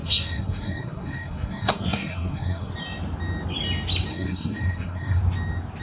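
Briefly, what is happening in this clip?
A car's open-door warning chime beeping on and on in a quick even rhythm, as it does while the doors stand open. A few short bird chirps come through now and then over a low rumble.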